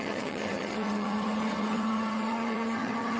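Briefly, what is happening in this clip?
Westpoint electric countertop blender running steadily, grinding strawberries and milk into a smooth liquid.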